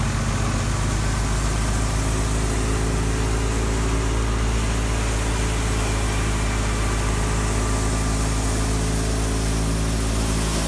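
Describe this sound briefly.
Fiat 480 tractor's three-cylinder diesel engine running steadily under load while driving a wheat thresher, together with the thresher's running machinery.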